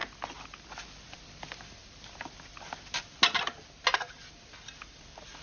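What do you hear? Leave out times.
Crockery and cutlery clinking and knocking as dishes are set down on a table: a scatter of short clinks.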